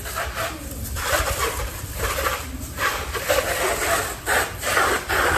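Water from a garden hose spraying and splashing onto a motorcycle as a pre-rinse to knock the dirt off before soaping: an uneven hiss that rises and falls.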